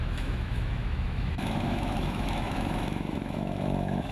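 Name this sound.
plate compactor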